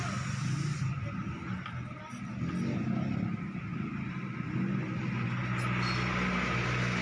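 A motor vehicle engine running steadily, a low hum under a noisy background.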